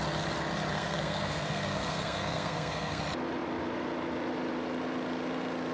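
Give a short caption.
Twin Detroit Diesel 6-71 two-stroke diesel engines of a Chamberlain tractor running steadily.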